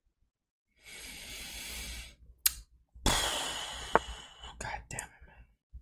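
A man exhaling in two long, heavy sighs of frustration, then a few short clicks of a computer mouse as a chess move is played.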